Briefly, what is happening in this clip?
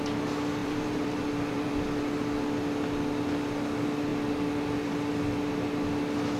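Steady electrical hum, two constant tones over a background hiss, with nothing else happening.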